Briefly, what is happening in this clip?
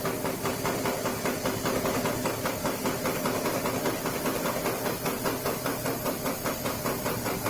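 Extra-heavy-duty programmable pattern sewing machine stitching through five plies of 4 mm nylon webbing sling. Its needle strokes make a fast, even mechanical knocking over a steady hiss, with no pause.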